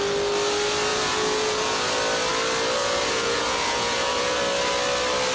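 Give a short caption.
SB2 small-block V8 race engine on an engine dynamometer during a dyno pull. It runs at idle.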